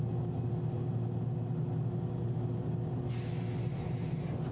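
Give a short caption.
A 413-series AC/DC electric multiple unit heard from inside its front motor car: a steady hum and rumble.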